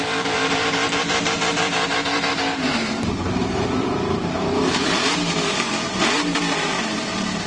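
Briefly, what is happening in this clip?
A Camaro's engine held at steady high revs during a burnout.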